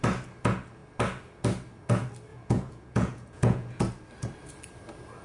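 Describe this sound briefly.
A granite pestle pounding garlic cloves on a wooden cutting board to crush them.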